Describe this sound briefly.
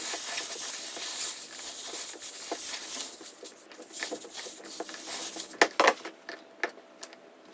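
Hot steam iron pressed and rubbed over a water-soaked rag on a leather shoe's toe to steam out the creases.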